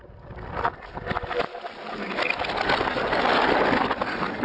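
Die-cast toy cars and a toy train rolling down a multi-lane plastic race ramp: a rattling roll of wheels on plastic with many small clicks, growing louder to a peak about three and a half seconds in.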